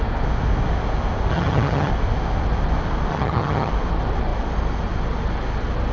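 Steady, unbroken hum of distant interstate traffic, with a low rumble underneath and no single vehicle standing out.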